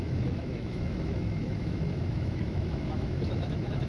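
Steady low rumble of an airport apron shuttle bus driving, heard from inside, with a faint thin steady whine above it.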